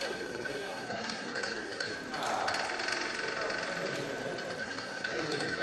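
Small electric motors of a pole-climbing robot running as it climbs a wooden pole, a steady high whine, over the background chatter of a crowded hall.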